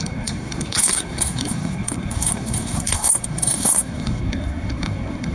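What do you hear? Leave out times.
Keys on a ring jangling against a padlock's steel shackle, with small metallic clicks from a transparent practice padlock being handled. Scattered light clicks run throughout.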